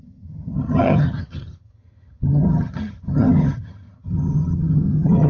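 Deep, low-pitched vocal sounds in four loud bursts. The last is the longest, about a second and a half.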